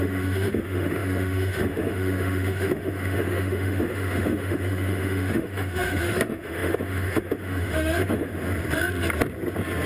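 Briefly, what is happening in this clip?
Racing powerboat's outboard motor running steadily at speed, with the rushing hiss of spray thrown up around the hull.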